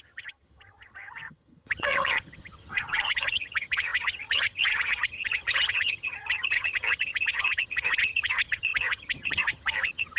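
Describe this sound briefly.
Common quail calling: many overlapping, rapidly repeated chirping calls.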